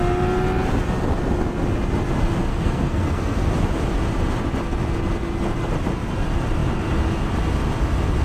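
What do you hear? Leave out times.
Yamaha YZF-R6 sport bike's 600 cc inline-four engine running at a steady cruise under a loud, constant rush of noise.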